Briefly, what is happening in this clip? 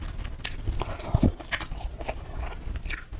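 Close-miked chewing and wet mouth sounds of a person eating nasi padang (rice with grilled fish and curry) by hand.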